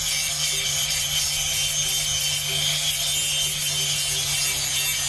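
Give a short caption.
Angle grinder grinding down a weld on steel square tubing.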